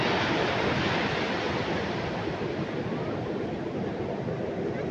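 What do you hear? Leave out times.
Ocean surf breaking on the beach: a steady rush of waves, with wind on the microphone.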